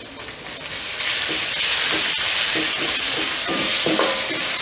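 Sliced onions and curry leaves sizzling in hot oil in a kadai, the sizzle swelling about a second in and then holding steady, with a metal spatula scraping the pan now and then as they are stirred.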